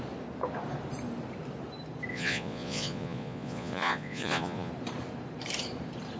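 Two sharp clicks about half a second apart, a little past the middle, over low room noise with a few faint swishes.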